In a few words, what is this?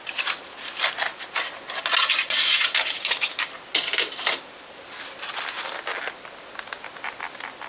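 plastic lid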